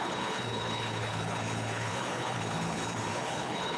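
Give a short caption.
Dyson V8 cordless stick vacuum running on standard suction, a steady high motor whine over the rush of air as its floor head is pushed over carpet.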